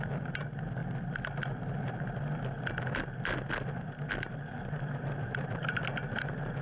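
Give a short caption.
Steady low rumble of street traffic and riding noise picked up by a camera mounted on a bicycle's handlebars, with scattered small clicks and rattles.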